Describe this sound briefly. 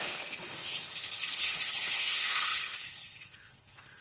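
Fried boondi (small gram-flour droplets) poured from a large vessel into a big metal pot.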